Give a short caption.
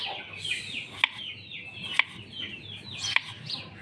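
Chickens calling in the background, many short high calls without pause, under repeated sharp clicks of a kitchen knife cutting through potato and tapping a wooden chopping board.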